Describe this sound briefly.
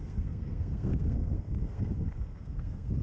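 Wind buffeting an action camera's microphone during a fast ski run, a loud low rumble mixed with skis scraping over hard-packed snow.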